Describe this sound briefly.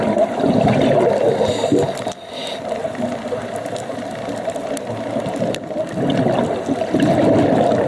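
A scuba diver breathing through a regulator, heard underwater through the camera housing.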